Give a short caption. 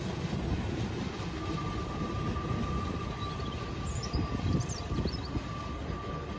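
RER C double-deck electric train running past below, a steady low rumble of wheels on rail.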